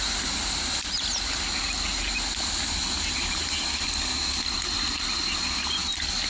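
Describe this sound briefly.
Water trickling in a thin sheet over the concrete steps of a small dam.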